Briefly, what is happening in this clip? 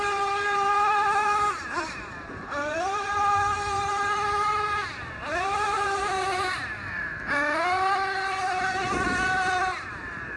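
Traxxas Revo 3.3 RC truck's two-stroke nitro engine revving in repeated throttle bursts.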